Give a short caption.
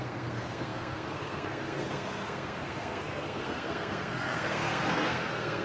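Street traffic, mostly motorbikes, running and passing by continuously, with several louder passes as vehicles go by close.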